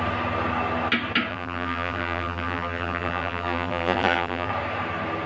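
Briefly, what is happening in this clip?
A utensil scraping and clattering against a steel wok of frying chicken.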